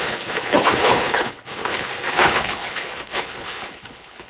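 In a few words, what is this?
bubble wrap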